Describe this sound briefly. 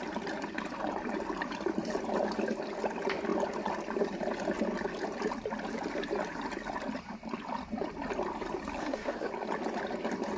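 Water swirling in a large whirlpool vortex and draining down a hole.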